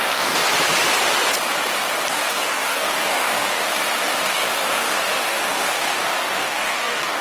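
Fast mountain river rushing over rocks: a steady roar of white water that drops a little in level about one and a half seconds in.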